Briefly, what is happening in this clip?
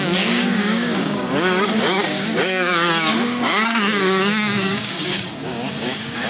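Motocross dirt bike engines revving hard as riders race past on a dirt track, the pitch rising and falling with each throttle change and shift. Several bikes overlap at times.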